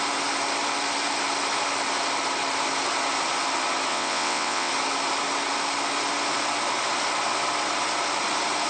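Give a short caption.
Single-engine light aircraft's piston engine and propeller droning steadily, heard inside the cockpit during the approach to landing.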